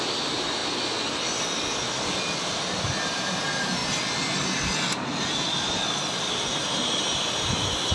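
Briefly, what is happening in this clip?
Small battery-powered DC gear motor of a toy construction-kit car whirring steadily, with a few light knocks from the car being handled.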